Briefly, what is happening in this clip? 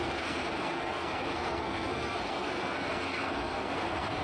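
Jet aircraft engines at take-off power, a steady loud noise as the jet rolls down the runway and climbs away, with gusty wind buffeting the microphone.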